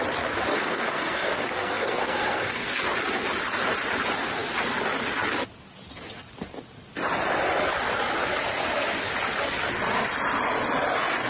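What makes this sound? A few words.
garden hose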